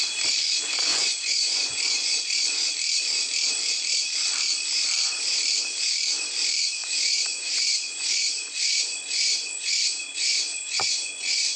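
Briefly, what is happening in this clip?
Night insect chorus.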